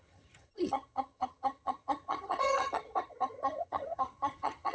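Hens clucking in a fast, even run of short clucks, about five a second, starting about a second in. Two longer, louder squawks stand out, one midway and one near the end.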